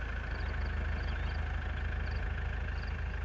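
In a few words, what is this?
tractor engine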